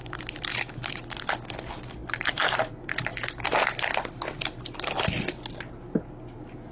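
Plastic trading-card pack wrapper crinkling and crackling in quick, uneven bursts as it is handled and opened, for about six and a half seconds before it goes quiet.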